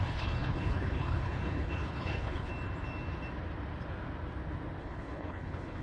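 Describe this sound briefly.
Loaded coal train's hopper cars rolling past at speed: a steady heavy rumble and rattle of wheels on rail that slowly fades.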